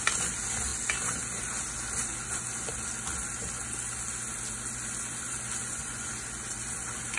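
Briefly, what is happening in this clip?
Granny Smith apple slices sizzling in melted butter in a stainless steel saucepan, a steady hiss, with a wooden spoon stirring and scraping against the pan now and then.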